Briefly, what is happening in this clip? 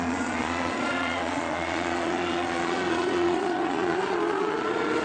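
Several compact speedcars' engines running together as the cars circle the track, their pitch wavering up and down.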